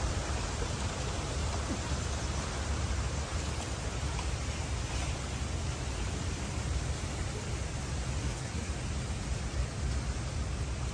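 Wind blowing on the microphone: a steady rushing noise with a strong, unsteady low rumble.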